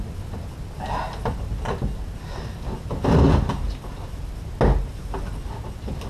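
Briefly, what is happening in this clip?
Scattered plastic clicks and knocks as fuel line quick-connect clips and connectors are worked onto a fuel pump module on a dropped fuel tank.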